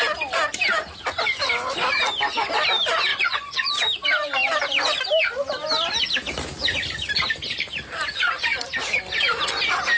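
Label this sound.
chicken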